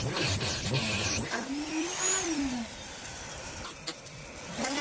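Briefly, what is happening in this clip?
Corded electric drill run in several short bursts while drilling into the wooden stern of a model ship hull.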